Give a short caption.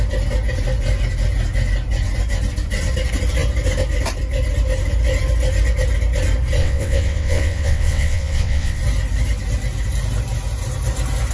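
A few knocks and clunks.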